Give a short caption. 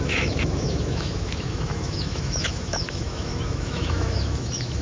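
Outdoor ambience.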